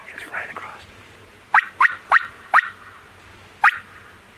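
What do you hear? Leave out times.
Turkey yelping.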